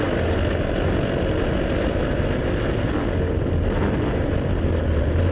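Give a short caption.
Prewar Velocette KTT racing motorcycle's single-cylinder overhead-cam engine running hard, heard from a camera mounted on the bike, with wind rush. The engine note rises and drops in steps several times as the rider works through the gears.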